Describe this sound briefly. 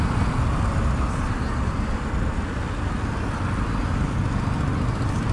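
Bajaj Pulsar NS200 motorcycle cruising on a highway: steady engine and road noise under a wind rush on the microphone.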